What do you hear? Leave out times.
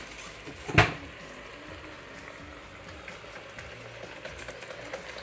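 Ground-meat tomato sauce simmering in a stainless steel skillet, stirred with a slotted spatula.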